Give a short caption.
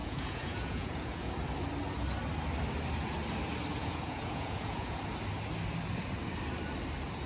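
Steady city road traffic on wet streets, tyres hissing with a low engine rumble.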